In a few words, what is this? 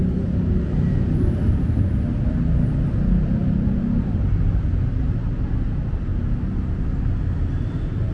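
road traffic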